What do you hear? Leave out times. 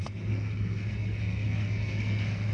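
Automatic car wash at work: cloth brush strips sweep over a car while water sprays, over a steady low hum.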